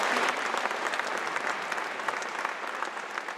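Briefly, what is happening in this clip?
Audience applauding.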